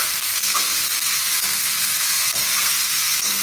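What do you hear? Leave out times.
Chopped red onions sizzling in hot mustard oil in a stainless steel wok, stirred with a metal spatula that scrapes and knocks against the pan now and then.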